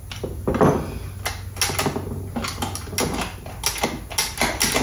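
Irregular small metal clicks and taps from a Motorcraft two-barrel carburetor being handled on a workbench as its choke linkage is fitted, with one louder knock about a second in.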